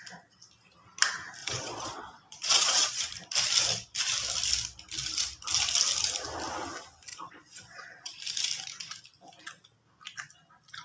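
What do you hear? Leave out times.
Hands tearing apart a piece of crisp fried chicken on its paper food wrapping, giving irregular crackling and tearing noises.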